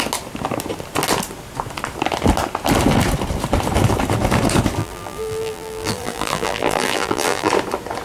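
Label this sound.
plastic packet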